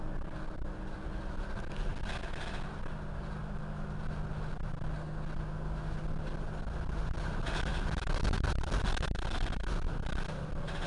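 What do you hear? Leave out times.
Mercedes-Benz Citaro city bus engine idling at a standstill, a steady low hum.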